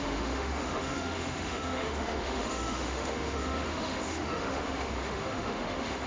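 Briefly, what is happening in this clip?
Crawler bulldozer at work: a diesel engine running under load with steel tracks clanking and squealing.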